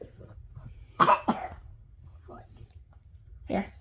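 A person coughing, two quick harsh coughs about a second in.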